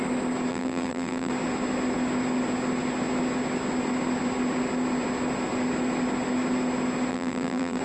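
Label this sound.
machine hum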